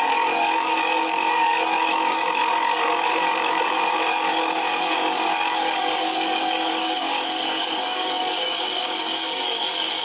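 Wood lathe spinning a pen blank while a hand-held turning tool cuts it: a steady cutting hiss over the even hum of the lathe's motor.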